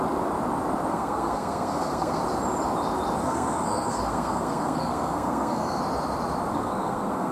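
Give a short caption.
Steady low rumble of a Great Western Railway Class 165 diesel multiple unit running away along the line under power, with small bird or insect chirps high above it.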